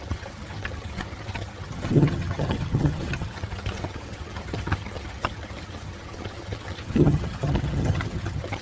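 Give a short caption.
Steady rain hissing on a wet street.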